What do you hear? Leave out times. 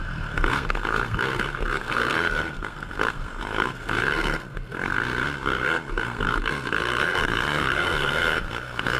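2007 Honda CRF450 single-cylinder four-stroke engine driving a grass racing kart flat out, its pitch rising and falling again and again as the driver accelerates out of corners and lifts into them.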